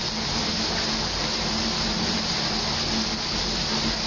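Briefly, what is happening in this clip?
Steady rainfall, an even, unbroken hiss.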